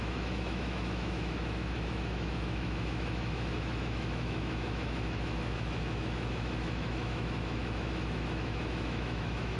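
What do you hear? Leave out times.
Heavy engine of a sand-dredging pump running at a steady, unchanging drone, with the rush of water jetting into and churning the sand slurry.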